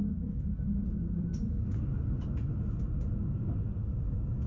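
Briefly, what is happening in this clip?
Rhaetian Railway ABe 8/12 electric multiple unit running along the track: a steady low rumble of wheels on rail, with scattered light clicks.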